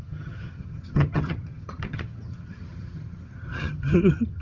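Car door being unlatched and swung open: two solid clunks about a second in, followed by a few lighter clicks.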